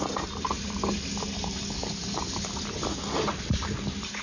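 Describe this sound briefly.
French bulldog eating from a ceramic bowl: irregular wet chewing and lapping.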